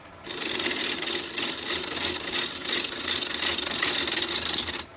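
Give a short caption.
Bowl gouge cutting a spinning locust blank on a wood lathe, roughing it out: a steady scraping hiss of the cut, broken by several short pauses.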